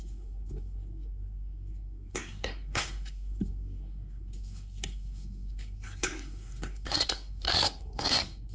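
Handheld pepper grinder twisted over a bowl, five short crunching grinds about half a second apart near the end, after a few light clicks and knocks.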